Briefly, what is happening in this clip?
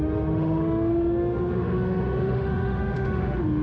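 Porsche 992 GT3 RS's naturally aspirated 4.0-litre flat-six, heard from inside the cabin while driven hard on a circuit. Its note climbs steadily between about six sudden jumps in pitch at quick PDK gear changes.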